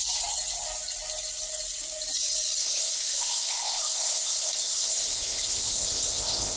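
Sliced onions and chopped green chillies sizzling in hot oil in a frying pan. The frying hiss starts suddenly as they go in and stays steady, getting a little louder about two seconds in.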